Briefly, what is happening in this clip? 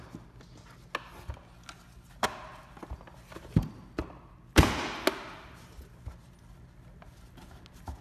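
Painted plastic cap of a 2012–2015 Honda Civic side mirror being pressed back onto the mirror housing: a series of sharp plastic knocks and snaps as its clips are pushed home.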